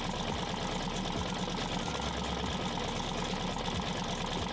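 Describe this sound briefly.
Drag car's V8 engine running at a steady idle, loud and unchanging.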